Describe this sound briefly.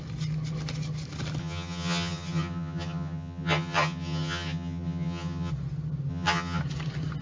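Plastic bubble-wrap packaging crinkling and tearing as it is pulled open and off a calculator by hand, with a few sharp clicks or knocks along the way.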